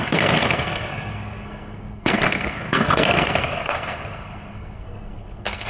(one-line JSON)
{"title": "water tank, near Parque Cultural de Valparaíso, Chile - Memoria Transiente, performance", "date": "2015-12-02 19:15:00", "description": "abandoned water tank, Panteon, near Parque Cultural de Valparaíso. Memoria Transiente, performance by Colectivo Juan Jaula\n(Sony PCM D50)", "latitude": "-33.05", "longitude": "-71.63", "altitude": "51", "timezone": "America/Santiago"}